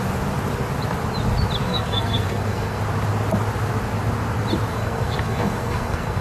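A colony of honeybees buzzing around an open hive: a steady low drone of many bees.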